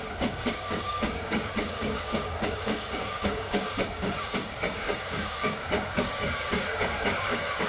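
Steam locomotive working hard under load, chuffing steadily at about three to four exhaust beats a second over a constant hiss of steam.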